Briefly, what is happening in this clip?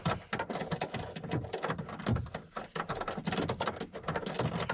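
Rapid, irregular metallic clicking and scraping inside a car door as a long 13 mm bolt is spun out by hand with a spark-plug-style socket tool.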